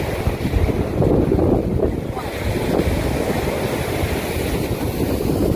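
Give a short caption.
Ocean surf washing up on a beach, with wind buffeting the microphone.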